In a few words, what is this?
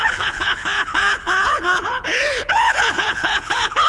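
laughter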